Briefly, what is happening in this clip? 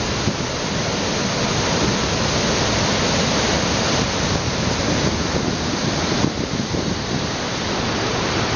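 Steady rush of a waterfall: an even, loud noise of falling water that does not let up.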